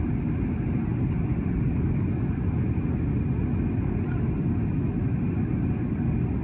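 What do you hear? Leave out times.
Steady low rumble inside a jet airliner's cabin in flight, the drone of engine and airflow noise.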